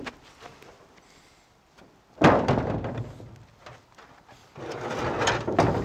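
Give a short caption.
Rusted sheet-metal panels of a wrecked car body being pulled and scraped.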